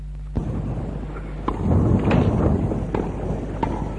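Tennis ball struck back and forth in a rally: a few sharp pocks, the clearest two about three seconds in, over crowd noise that comes in about half a second in and grows louder near the middle.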